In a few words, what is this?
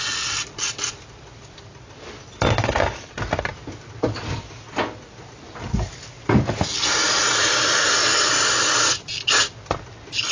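spray can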